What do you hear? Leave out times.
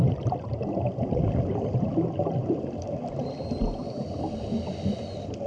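Scuba regulator breathing underwater.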